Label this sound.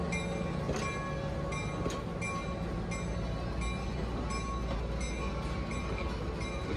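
diesel locomotive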